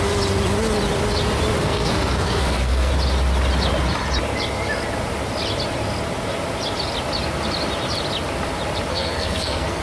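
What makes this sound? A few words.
insect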